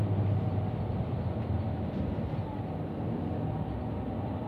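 Mercedes-Benz Citaro C2 Euro 6 city bus driving between stops, heard from inside the bus: a steady low engine drone with road noise.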